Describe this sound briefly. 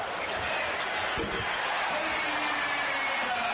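Game sound from an arena: a basketball dribbled on the hardwood court.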